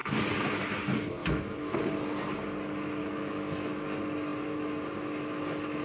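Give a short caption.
Front-loading washing machine starting a wash: a click.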